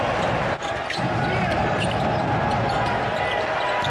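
Arena crowd noise with a basketball being dribbled on the hardwood court.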